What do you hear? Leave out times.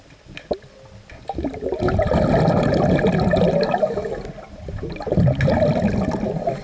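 A diver breathing under water: several long rumbling bursts of exhaled bubbles, with a thinner hiss of the inhale between some of them.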